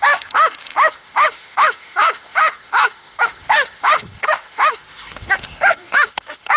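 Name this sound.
dog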